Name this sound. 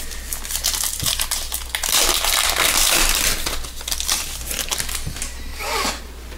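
card pack wrapper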